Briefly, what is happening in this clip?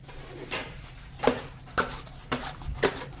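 Rolled diamond painting canvas with its plastic-coated cover sheet being uncurled and handled: stiff paper and film crinkling, in a string of sharp, irregular crackles.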